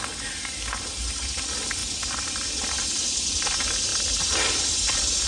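Footsteps crunching on a trail of dry leaves and gravel, with scattered irregular clicks over a steady hiss that grows gradually louder.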